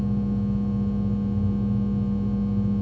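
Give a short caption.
A steady low hum.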